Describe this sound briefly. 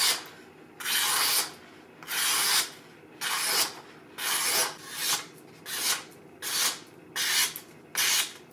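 A freshly sharpened Japanese deba knife slicing strips off a sheet of paper held in the air, a test of its edge.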